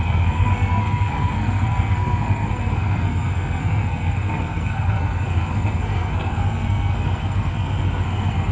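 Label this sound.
construction machinery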